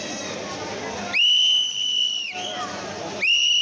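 A whistle blown twice, each a steady, high-pitched blast of about a second, loud over a crowd's chatter.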